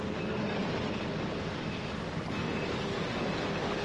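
A vehicle engine running steadily under an even hiss of rain.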